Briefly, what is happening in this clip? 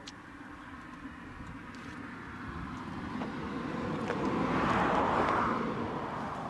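A vehicle passing on the road.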